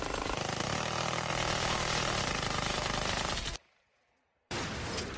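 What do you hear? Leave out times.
A minigun firing one long, unbroken burst that blurs into a continuous buzz.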